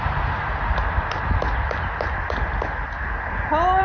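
A run of about seven short, sharp clicks, evenly spaced at about three a second, over a low rumble. A voice starts just before the end.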